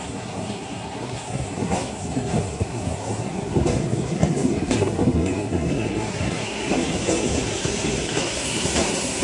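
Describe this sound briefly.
ED4MK electric multiple unit running past at close range: a dense rumble with repeated wheel knocks over the rail joints.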